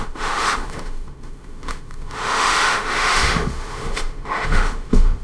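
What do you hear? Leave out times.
Cardboard and foam packing rubbing and scraping as a foam-wrapped box is slid out of a cardboard carton.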